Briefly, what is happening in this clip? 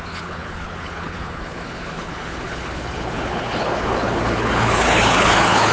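A car driving past.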